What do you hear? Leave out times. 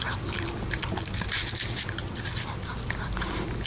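Yorkshire terrier biting and chewing a raw apple: a long run of short, irregular crunches of crisp apple flesh.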